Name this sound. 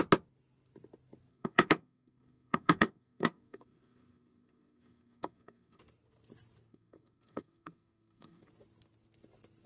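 chisel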